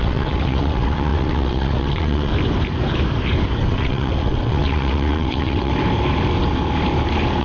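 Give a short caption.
Motorcycle being ridden on a highway, its engine running steadily under road and wind noise.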